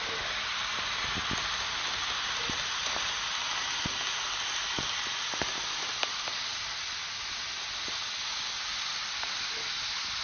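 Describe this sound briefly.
KATO EH500 model train running along the layout track.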